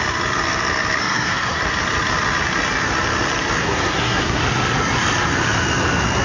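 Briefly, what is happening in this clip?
Small 36 hp NS2F narrow-gauge diesel locomotive, built 1957 by LKM Babelsberg, running steadily as it moves a field-railway train, with the wagons' wheels running on the track.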